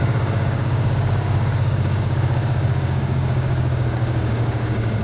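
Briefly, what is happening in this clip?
Praga V3S truck's air-cooled six-cylinder diesel engine running steadily at low speed, heard from inside the cab as the truck creeps along.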